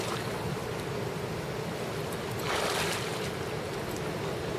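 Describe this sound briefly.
Steady rushing of river water.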